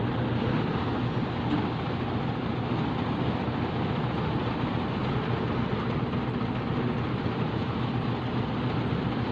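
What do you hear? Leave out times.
A small stationary single-cylinder diesel engine runs steadily, driving a paddy threshing drum. The drum makes a continuous dense clatter as rice stalks are fed into it, with a steady low hum underneath for much of the time.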